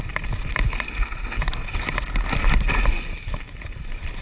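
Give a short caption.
Mountain bike riding down a rocky dirt trail: a steady rush of wind on the microphone and tyre rumble, broken by frequent sharp clicks and knocks as the bike rattles over stones.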